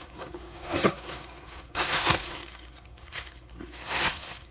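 Plastic air-pillow packing crinkling and cardboard box flaps rustling as a shipping box is unpacked by hand, in several short bursts, the loudest about two seconds in.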